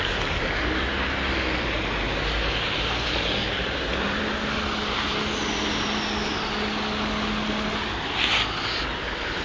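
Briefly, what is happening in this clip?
Cars driving through a flooded street, their tyres pushing a rushing spray through standing water.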